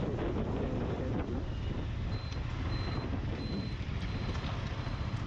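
Yamaha R15M's single-cylinder engine running at low speed under a steady rush of riding wind on the rider's camera, with other motorcycles nearby. From about two seconds in, a faint high beep repeats about twice a second.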